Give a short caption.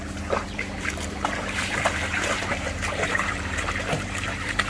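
A dog wading through a shallow, trickling creek.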